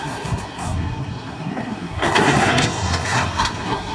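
Excavator engine running while its demolition grapple tears at a brick wall and roof, with a loud burst of crunching and falling debris a little past halfway.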